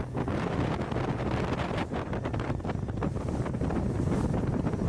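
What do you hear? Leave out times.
Wind buffeting the microphone and water rushing past a RIB running at speed under its OXE 150 hp diesel outboard, a 2-litre four-cylinder GM-based engine.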